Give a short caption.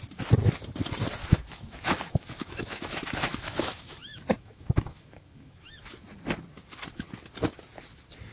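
Scattered rustles, light knocks and clicks of camping gear being handled while a mattress is put into a dome tent.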